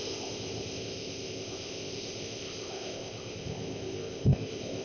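Steady electrical mains hum with a high hiss. About four and a half seconds in, a single short dull thump sounds.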